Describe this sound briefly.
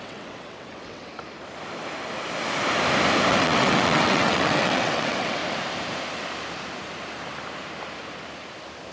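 Ocean surf.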